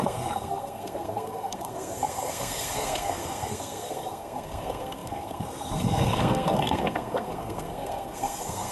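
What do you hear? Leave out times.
Scuba diver's exhaled breath bubbling out of the regulator, heard underwater.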